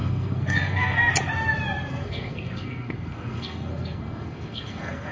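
A rooster crowing once, about a second and a half long, with a single sharp click partway through.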